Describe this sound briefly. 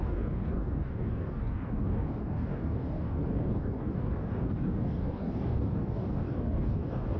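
Car accelerating.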